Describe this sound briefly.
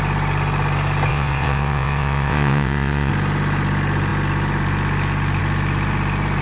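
Kubota L2501 tractor's three-cylinder diesel engine running steadily at a constant speed while pushing snow.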